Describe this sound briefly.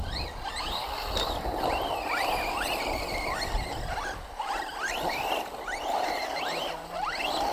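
Brushless electric RC cars on a 6S battery setup, their motors whining in short rising sweeps again and again as they accelerate across the dirt.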